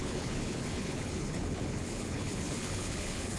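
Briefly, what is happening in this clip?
Steady running noise inside the cab of a Mitsubishi Fuso diesel truck on the move: a low engine drone under an even hiss of tyres on the wet road and rain.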